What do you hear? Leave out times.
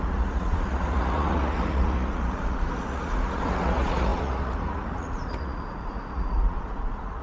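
Street ambience: vehicles passing on the road, rising and fading a few times, with wind rumbling on the microphone.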